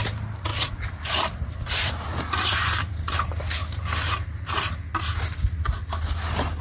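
Metal trowels scraping and spreading wet cement mortar, scooping it from a basin and smoothing it over stones: a run of irregular, short rasping scrapes.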